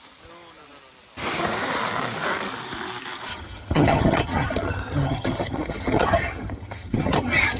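Double-bladed axe splitting a firewood log round, four sharp strikes: two close together about four seconds in, then one a couple of seconds later and a last one near the end.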